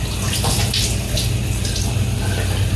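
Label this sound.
water tap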